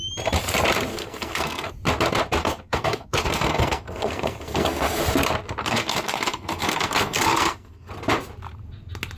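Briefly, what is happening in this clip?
Stiff clear plastic blister packaging crinkling and crackling as it is pulled open by hand to free a Hulk action figure.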